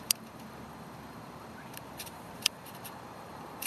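Steady low background noise with a handful of sharp, short clicks scattered through it: two near the start, a few around the middle and one near the end.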